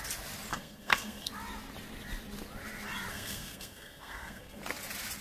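Crows cawing repeatedly, a caw every second or so. Over them come a few sharp crackles and clicks as banana leaves are handled and laid on a steel plate, the loudest about half a second in.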